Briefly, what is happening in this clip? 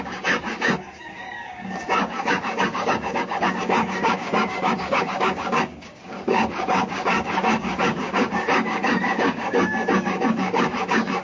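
A round file rasping the wooden edge of a speaker-cabinet cutout, widening the hole to fit a horn tweeter. It makes quick back-and-forth scraping strokes that stop briefly several times.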